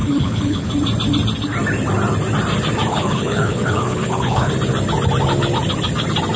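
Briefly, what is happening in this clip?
Steady high buzzing of an insect chorus.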